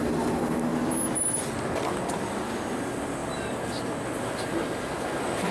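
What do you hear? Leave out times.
Street traffic at an intersection.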